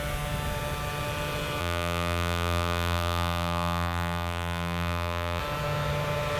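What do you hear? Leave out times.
Small 3-volt toy DC motor driving a plastic propeller on a Styrofoam boat, running steadily with an even buzz that vibrates the foam hull.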